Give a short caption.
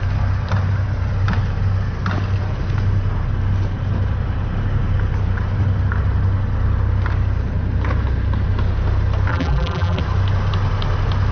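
Semi truck's diesel engine running steadily with a deep, constant hum, with scattered light clicks and knocks over it.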